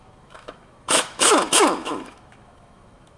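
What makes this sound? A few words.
impact wrench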